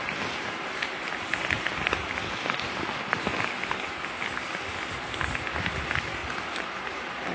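Cloth garment handled and rubbed right against the phone's microphone: continuous rustling with many small scattered clicks and a few soft low bumps.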